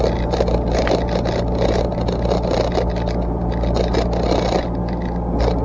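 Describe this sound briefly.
Yanmar SV40 mini excavator's diesel engine running steadily under working load, with scraping and snapping of brush and branches as the machine clears underbrush.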